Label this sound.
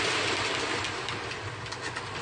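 model train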